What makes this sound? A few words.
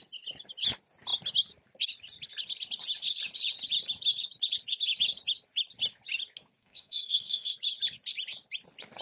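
songbird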